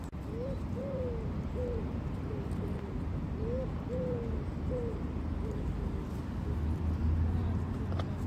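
A pigeon cooing: two phrases of hooting notes, each with one longer note near its start.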